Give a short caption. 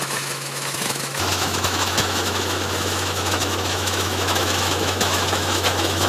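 Road milling machine running steadily: a constant engine hum under a broad, noisy rumble.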